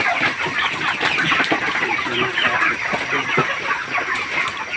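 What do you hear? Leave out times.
A large flock of broiler chickens clucking and chirping, many overlapping calls running on without a break.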